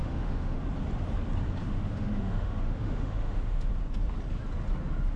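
Road traffic: a steady, heavy rumble of passing vehicles.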